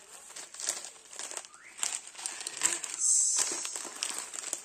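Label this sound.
plastic bag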